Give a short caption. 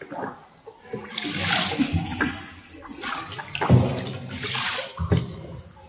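Boat paddle strokes in water.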